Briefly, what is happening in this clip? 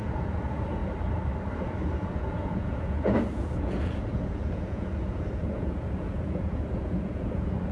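JR West 321 series electric train running steadily at speed, heard from inside the front car: a continuous rumble of wheels on rail with a few sharp clicks along the way.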